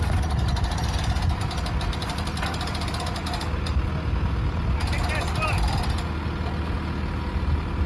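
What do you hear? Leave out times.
A John Deere tractor's diesel engine running.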